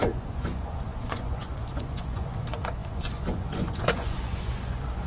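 Scattered light clicks and taps of hands fitting a foam gasket onto a steel drum-brake backing plate at the axle flange, with a sharper knock about a third of half a second in and another about three and a half seconds in, over a steady low background hum.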